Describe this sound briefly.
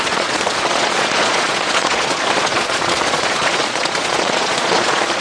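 Heavy rain falling on a camping shelter, a steady, even hiss of drops.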